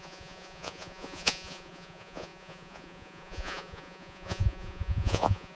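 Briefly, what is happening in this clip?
Footsteps over the forest floor off-trail, dry twigs and leaf litter crunching and snapping at irregular intervals.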